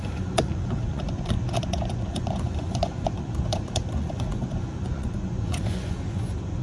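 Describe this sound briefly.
A run of small, light clicks and taps as fingers press on an opened ThinkPad X1 Carbon laptop's battery and chassis.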